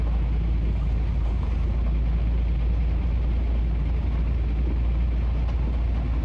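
Hino 500 truck's diesel engine and tyre noise, a steady low rumble heard from inside the cab while driving, with heavy rain hissing on the windshield and roof.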